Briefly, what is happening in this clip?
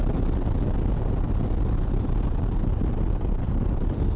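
Harley-Davidson Sport Glide V-twin motorcycle cruising at highway speed, its engine largely buried under steady wind rush on the microphone.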